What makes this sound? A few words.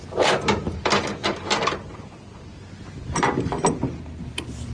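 chain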